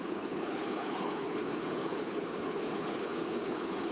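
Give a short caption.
A steady, even drone of running machinery, like a vehicle, with faint voices now and then.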